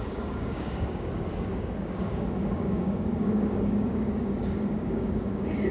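Loud, steady rumble of a London Underground train running through the station tunnels, with a low drone that swells around the middle.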